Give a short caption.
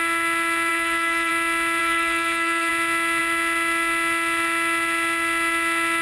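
RC flying wing's motor and propeller running at full throttle, a loud steady whine with many overtones, heard from a GoPro mounted on the plane. The pitch holds nearly level and drifts only slightly lower through the flight.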